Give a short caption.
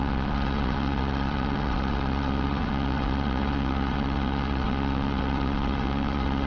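Tractor engine running steadily while powering a front-mounted hydraulic auger boring into soil.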